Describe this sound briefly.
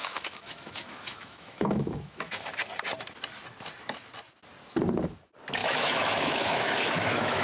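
Fresh bamboo shoots dropping onto a woven bamboo tray with dull thumps, and crackling, rustling husks being peeled.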